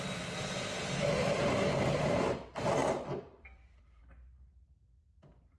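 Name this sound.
cordless drill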